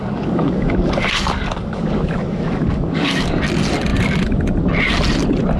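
Wind and water noise around a fishing kayak on open sea, with a handful of short hissing bursts coming every second or two.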